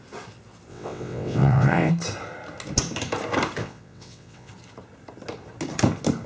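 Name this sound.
BNC connector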